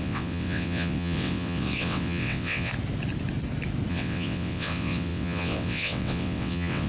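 Wet squelching and irregular clicks of a plastic toy truck being rubbed and swished by hand in thick muddy water, over a steady low hum.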